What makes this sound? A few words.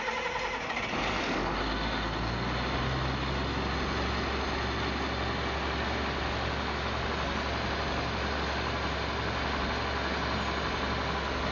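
diesel engine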